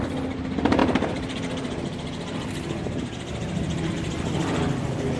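An engine running nearby, a steady pitched hum that grows louder through the second half.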